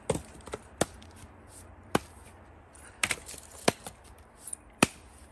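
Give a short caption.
An axe chopping into firewood.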